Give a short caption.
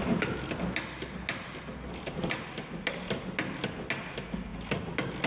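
Ratchet clicking in repeated short runs, with metal tool knocks, as the 21 mm nut on top of the strut's shock absorber is undone with a socket while a 7 mm Allen bit holds the shaft.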